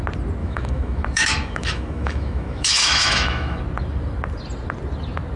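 Footsteps clicking on a paved path as someone walks away, with a short shrill burst about a second in and a louder harsh noise about two and a half seconds in that fades over most of a second.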